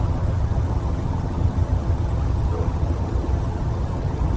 Dorridge, West Midlands, UK - Garden 6
3 minute recording of my back garden recorded on a Yamaha Pocketrak